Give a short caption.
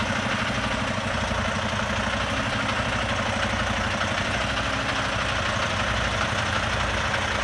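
Heavy diesel truck engine idling steadily, with an even low throb.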